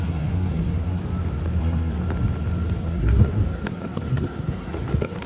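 Steady rain, with scattered sharp drops ticking close by. A low rumble fades out about halfway through, and a faint steady high tone comes in about half a second in.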